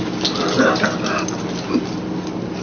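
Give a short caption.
Eight-week-old border collie puppy giving a run of short, high yips and whines while inviting an older dog to play.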